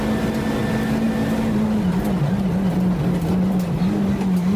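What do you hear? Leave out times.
Renault Clio Cup race car's four-cylinder engine running hard under load.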